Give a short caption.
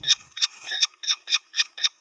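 A falcon calling.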